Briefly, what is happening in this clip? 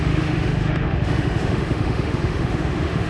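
Twin propeller engines of a high-wing military transport plane running steadily as it rolls away down the runway.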